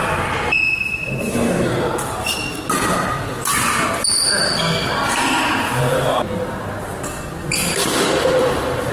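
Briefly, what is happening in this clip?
Badminton rally: sharp racket strikes on the shuttlecock at irregular intervals, with short high squeaks and voices, echoing in a large indoor hall.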